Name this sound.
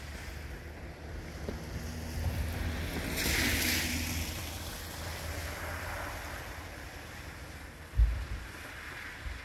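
wind noise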